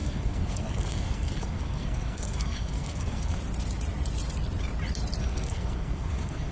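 Small waves lapping and crackling against shoreline rocks over a steady low rumble of wind, with one sharp click about four and a half seconds in.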